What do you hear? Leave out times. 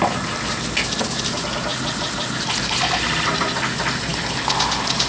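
Shower running: a steady spray of water.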